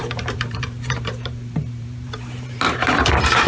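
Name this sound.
cable retractor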